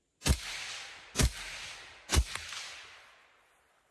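Three gunshots from an 11.5-inch AR-15 pistol, fired about a second apart, each sharp report trailing off in an echo.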